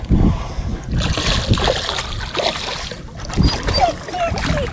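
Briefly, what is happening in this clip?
A hooked black drum splashing and thrashing at the water's surface beside the boat, with irregular low thumps.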